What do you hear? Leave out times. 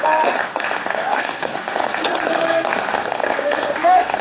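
Indistinct voices of people talking and calling at a distance, with no clear words, over a scatter of small clicks.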